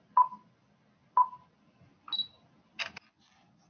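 Stop Motion Studio's self-timer counting down, heard over a Zoom call: short beeps once a second, a higher-pitched final beep, then a double shutter click as the frame is captured.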